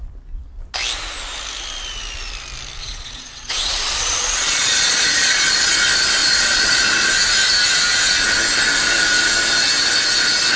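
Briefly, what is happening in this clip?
Metal being worked with tools: spells of rasping, scraping strokes.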